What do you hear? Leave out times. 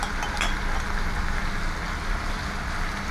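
Thin slices of pork loin sizzling in a frying pan, the sizzle swelling a few times as the meat is moved, with occasional light clicks of chopsticks against the pan.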